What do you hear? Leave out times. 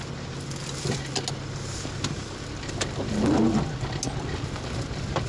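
Car running on a wet road, heard from inside the cabin: a steady low engine and road hum with a few sharp clicks scattered through it.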